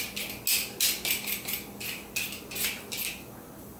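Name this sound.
vegetable peeler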